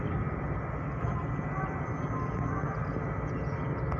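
Steady low rumble of a ship's diesel engines running while the ship comes alongside the quay, with a few faint clicks over it.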